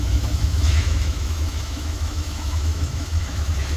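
Onion-tomato masala frying in a steel pan with a steady gentle sizzle over a steady low hum, as blended spinach paste is tipped in from a mixer jar.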